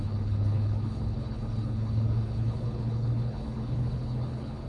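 A steady low hum, wavering slightly in level.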